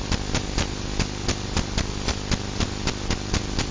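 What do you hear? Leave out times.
Sewer scope camera rig running.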